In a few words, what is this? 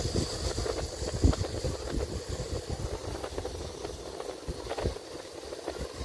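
wind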